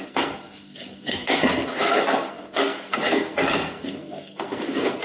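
A metal spoon scraping and clinking against a metal pan in quick, uneven strokes, stirring a thick onion masala with red chili powder.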